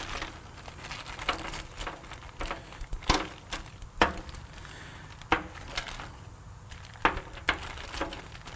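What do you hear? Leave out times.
Loose metal hardware (nuts, bolts and washers) from the pump kit's parts bag, clinking and rattling as it is sorted by hand.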